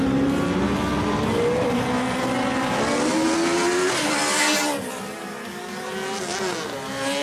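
Autocross race cars accelerating hard past on a dirt track. The engine note climbs in pitch and drops at each gear change, about three and a half and six and a half seconds in. The cars swell loudest as they pass close, about four and a half seconds in and again near the end.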